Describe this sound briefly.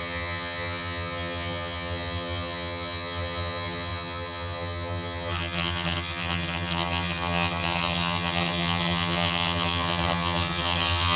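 Twin-engine jet airliner landing on the runway: a steady rush of jet engine noise with a deep rumble.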